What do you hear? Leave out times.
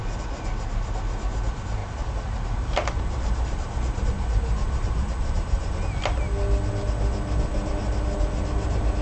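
Prismacolor wax-based coloured pencil scratching and rubbing on paper as it shades in short strokes, with four sharp clicks spread through it.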